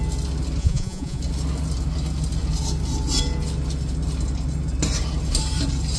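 Wire spider strainer scraping and clinking against a stainless steel kadai and colander while fried boondi are scooped out of hot oil and tipped out, with a few sharp metal taps; the oil sizzles under it.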